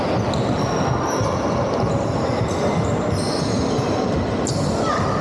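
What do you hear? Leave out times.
Indoor basketball game sound: short high squeaks of trainers on the wooden court and occasional ball bounces over a steady background hubbub of players and spectators.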